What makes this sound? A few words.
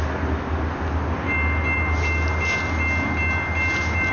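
crossing bell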